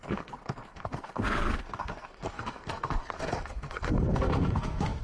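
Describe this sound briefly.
A horse's hooves clip-clopping steadily at a walk along a trail, in an even run of footfalls.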